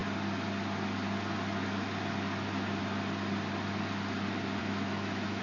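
Silvercrest SKWH 2000 A2 wall-mounted ceramic fan heater running: a steady rush of air from its fan with a low electrical hum underneath, measuring about 53 dB(A) at 1.5 m.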